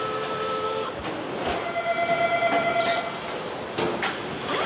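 Motorcycle assembly-line machinery running: a steady hiss with several whining tones that change pitch about a second in, and a few light knocks.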